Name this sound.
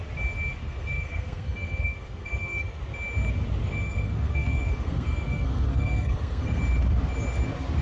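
reversing alarm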